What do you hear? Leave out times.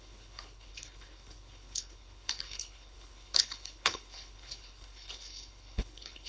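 A person eating: faint chewing with scattered small clicks of the mouth and utensils.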